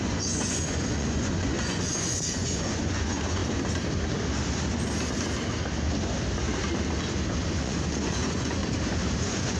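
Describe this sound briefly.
Freight cars of a mixed freight train rolling past at a grade crossing: a steady rumble of steel wheels on the rails, with short high wheel squeals a few times.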